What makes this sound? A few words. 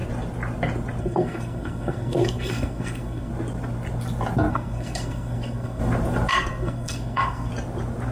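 cutlery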